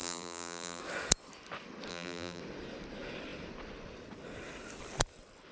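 Wind rushing over the microphone, with two sharp clicks about four seconds apart.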